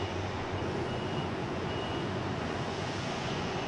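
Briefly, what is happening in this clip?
Boeing 737-800's CFM56-7B jet engines running at a steady level.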